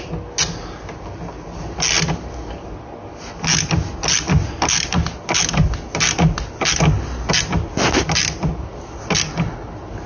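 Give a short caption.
Hand ratchet clicking in short quick runs as it turns the clamp nut on a car battery terminal through a socket extension.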